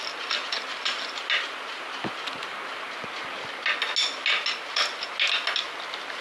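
Sharp metal clicks and clinks of a 14 mm wrench working the bolt of a square-taper bicycle crank as it is tightened onto the bottom-bracket axle. They come in irregular clusters, with a single dull knock about two seconds in.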